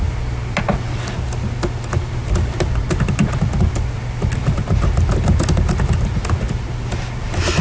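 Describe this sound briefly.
Typing on a computer keyboard: two runs of rapid key clicks, with a few single clicks before and between them.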